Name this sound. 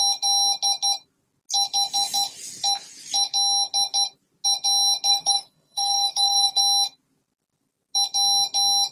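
speaker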